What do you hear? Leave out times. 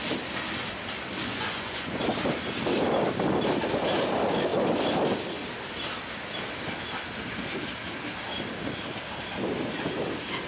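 Freight cars of a passing train rolling by, with wheels clicking over the rail joints.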